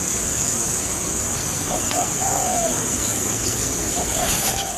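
Steady high-pitched shrilling of evening insects, with a dove's soft low coos about one and a half seconds in and again near the end.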